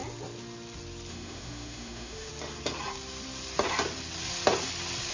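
Diced potatoes and French beans sizzling in oil in an uncovered nonstick kadai, the sizzle growing louder. A few sharp clicks come about two and a half to four and a half seconds in.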